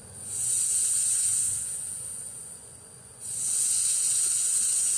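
Two steady hisses of about two seconds each, high in pitch; the first fades in just after the start and the second starts sharply about halfway through.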